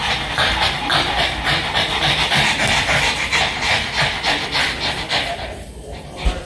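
Two pugs panting rapidly in a fast, even rhythm, a sign of nervousness while waiting for their checkup. The panting fades about five and a half seconds in, and two low thumps come near the end.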